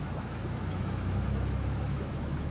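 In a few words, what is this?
water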